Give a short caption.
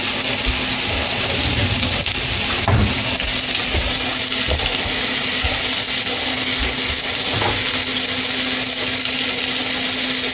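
Pork belly slices frying with vegetables in their own fat in a frying pan, a steady sizzle. Light clicks of utensils come now and then.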